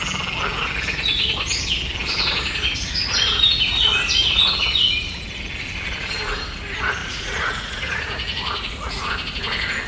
Beckerbruch Park, Dessau-Roßlau, Deutschland - Naturkulisse am Wallwitzsee
Vogelgesang und Froschquaken | birdsong and frog croaking